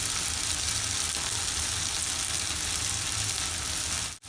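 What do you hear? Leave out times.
Onion and tomato masala sizzling steadily in hot oil in a nonstick kadai.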